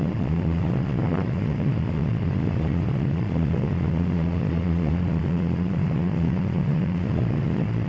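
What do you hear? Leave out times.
Motorcycle engine running steadily while riding, with wind noise buffeting the microphone.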